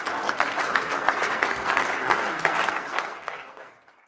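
Audience applauding, steady at first, then fading out to nothing near the end.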